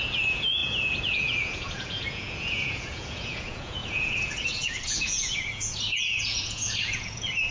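Several birds chirping, a busy run of short, quickly repeated chirps that sweep downward, growing denser with higher calls from about halfway through.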